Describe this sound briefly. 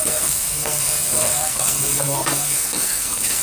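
Ground meat frying in a pan with a steady sizzle.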